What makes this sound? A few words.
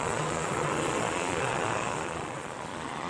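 jet engine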